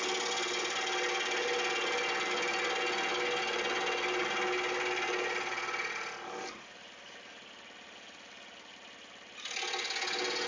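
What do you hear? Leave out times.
Excalibur scroll saw running, its reciprocating blade cutting a wooden blank with a steady buzz.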